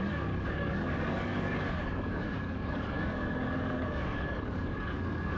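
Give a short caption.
ATV engine running steadily while riding, heard from the rider's own machine.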